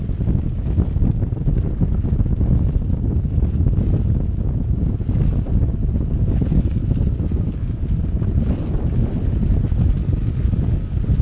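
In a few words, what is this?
wind noise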